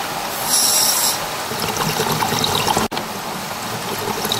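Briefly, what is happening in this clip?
Scuba regulator breathing underwater.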